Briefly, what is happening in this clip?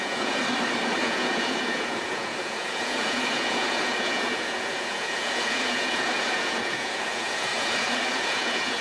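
Passenger coaches of an electric-hauled intercity express rolling past as the train pulls away: a steady rumble of wheels on rail with a high, steady ringing over it. It swells and eases as each coach goes by.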